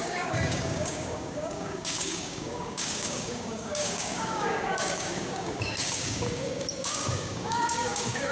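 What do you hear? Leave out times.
Long jump rope turned by two turners, slapping the wooden gym floor in a steady run of sharp slaps.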